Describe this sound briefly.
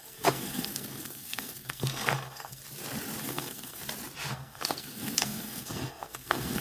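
Hands squeezing and crushing dry, crumbly grey powder and small chunks in a plastic tub: irregular gritty crunching and rustling with sharper crunches now and then.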